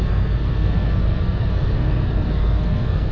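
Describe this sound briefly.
Steady low rumble and rolling noise of a commuter rail coach running at speed, heard from inside the passenger cabin.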